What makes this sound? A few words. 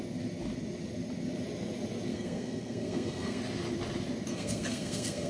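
rice toasting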